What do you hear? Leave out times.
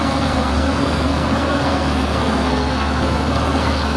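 Diesel engine of a JCB tracked hydraulic excavator running steadily under load as the arm digs and dumps soil.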